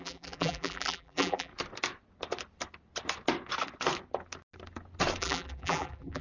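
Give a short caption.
Hard clear plastic clamshell packaging being handled, with an irregular run of clicks, taps and knocks as it is turned over and pressed.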